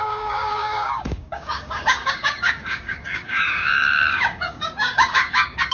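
A person yells, then laughs hard in rapid repeated bursts.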